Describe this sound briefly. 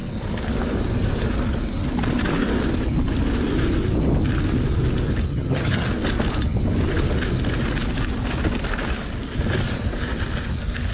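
Wind buffeting the microphone of a mountain bike's ride-along camera on a fast dirt-trail descent, with tyres rolling over the trail and scattered clicks and rattles from the bike. The rush swells and eases in waves.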